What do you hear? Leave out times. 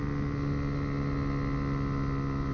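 Honda Fan 125's single-cylinder four-stroke engine held at steady high revs on a flat-out run, with wind rush on the microphone. The engine is running short of breath at the top end, which the rider puts down to the stock carburettor.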